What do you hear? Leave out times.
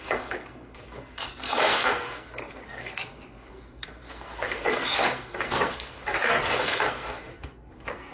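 Hand loom being woven on: a shuttle is thrown through the shed, the beater is pulled against the cloth, and the shafts are changed for the next pick.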